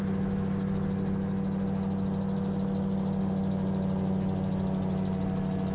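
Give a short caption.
A gyrocopter's turbocharged Rotax engine running steadily in flight, heard from on board as an even drone with a strong low hum and several fainter higher tones above it.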